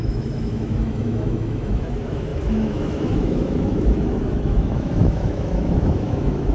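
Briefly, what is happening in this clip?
City street traffic: car engines running close by, a steady low rumble.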